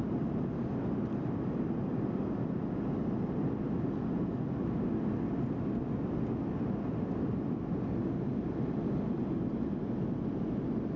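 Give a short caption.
Airbus A330 cabin noise heard from a window seat over the wing: a loud, steady rush of engines and airflow on the descent into landing, with a few faint clicks.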